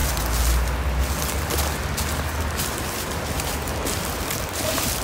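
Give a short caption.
Footsteps crunching over dry leaf litter at an irregular walking pace.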